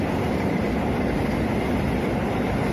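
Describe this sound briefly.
A train passing close by, the wheels running over the rails.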